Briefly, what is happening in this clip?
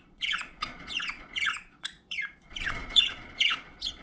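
Pet budgerigars chattering.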